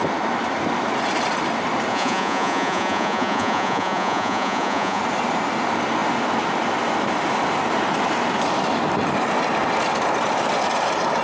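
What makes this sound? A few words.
road noise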